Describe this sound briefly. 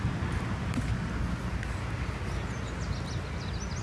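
West Highland white terrier digging and sniffing with its head down a gopher hole in lawn soil, a steady noise.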